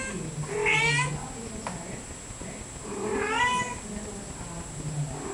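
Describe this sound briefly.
Five-week-old kitten meowing.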